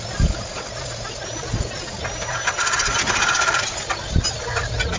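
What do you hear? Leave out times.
Stick welding on steel tubing: the arc's steady crackling hiss with scattered sharp ticks.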